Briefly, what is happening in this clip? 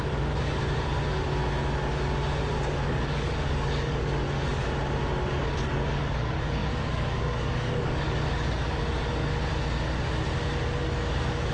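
Kubota tractor's diesel engine running steadily under load while pulling a disc mower through hay, with the mower's spinning drive adding to the din. A couple of steady held tones ride over the low engine rumble.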